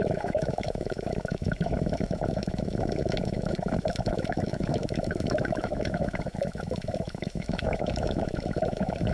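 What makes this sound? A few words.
water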